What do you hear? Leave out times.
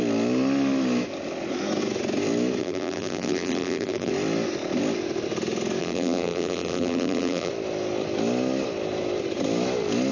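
Dirt bike engine riding a trail, its pitch rising and falling again and again as the throttle opens and closes.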